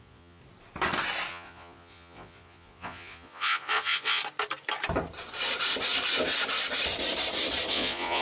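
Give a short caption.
Hand sanding of a small steel coffee-grinder part with sandpaper.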